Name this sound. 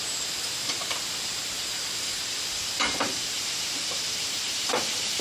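roof rack bracket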